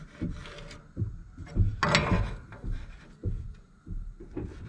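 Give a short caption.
Short knocks and scraping rubs as a fiber-cement trim board is handled and marked.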